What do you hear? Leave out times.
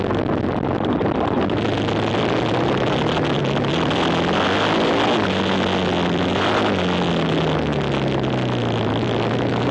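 Racing quad bike's engine running hard and continuously, its pitch falling and rising several times as it slows and accelerates.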